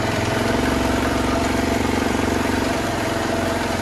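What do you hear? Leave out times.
A motor vehicle's engine running while driving, its pitch rising and falling a little with the throttle.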